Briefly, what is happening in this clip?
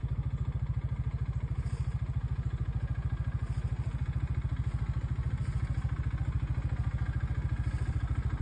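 Bighorn 400 UTV engine idling steadily with an even, low pulsing.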